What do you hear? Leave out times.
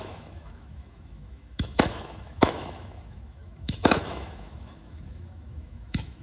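Aerial fireworks bursting overhead: about ten sharp bangs at irregular intervals, some in quick pairs, each fading in a short echo.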